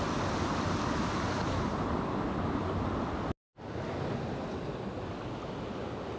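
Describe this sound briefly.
Running water of a small creek, a steady rushing hiss.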